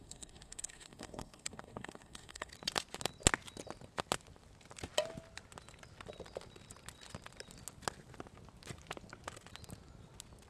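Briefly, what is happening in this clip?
Knife cutting through potato and celeriac held in the hand, pieces dropping into a frying pan, over the irregular snaps and clicks of a log fire crackling.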